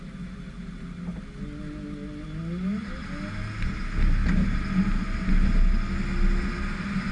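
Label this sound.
plow truck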